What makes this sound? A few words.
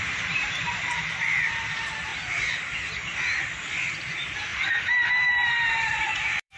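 rooster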